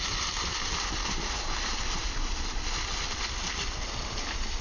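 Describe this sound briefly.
Rustling and crunching through dry leaf litter and brush.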